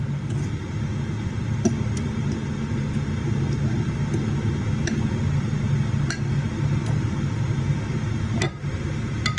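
Scattered light clinks of a metal fork against a ceramic bowl and a glass dish, a few in quick succession near the end, over a steady low hum.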